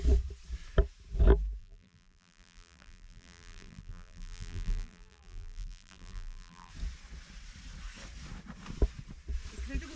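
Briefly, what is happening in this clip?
Close handling and rubbing noise of clothing and gear against rock and a handheld camera as people squeeze through a narrow rock crevice.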